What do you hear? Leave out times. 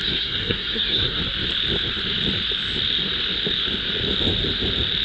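Dense night chorus of frogs calling from a waterlogged ditch, mixed with insects: a steady high-pitched buzz with irregular lower croaks beneath it.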